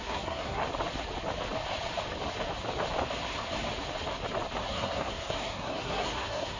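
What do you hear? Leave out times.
Passenger train running at speed, heard from on board the coach: a steady rumble and rush with the wheels clicking over rail joints now and then.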